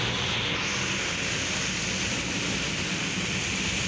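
Rain and traffic on a wet road: a steady hiss of rain and tyre spray over the low rumble of passing vehicles' engines.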